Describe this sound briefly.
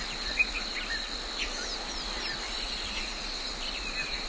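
Bush ambience: insects drone steadily at one high pitch, with scattered short chirps and a low rumbling noise that comes and goes.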